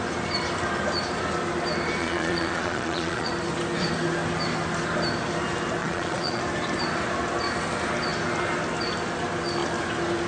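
A short high chirp repeating evenly about twice a second over a steady background hiss and a faint low hum.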